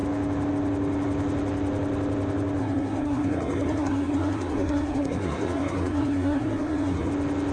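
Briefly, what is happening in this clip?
In-flight sound of a single-seat amphibious gyroplane, heard from on board: its Yamaha RX1 four-cylinder four-stroke engine driving the pusher propeller, with the rotor turning overhead, a steady loud drone with a clear pitched note.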